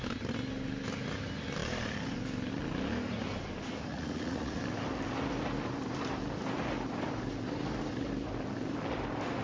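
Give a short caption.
Yamaha Ténéré 700's parallel-twin engine running under way on a gravel track, its pitch rising and falling with the throttle.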